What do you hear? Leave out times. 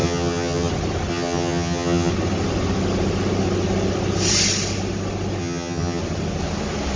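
Interior running noise of a Gillig trolley-replica hybrid transit bus under way.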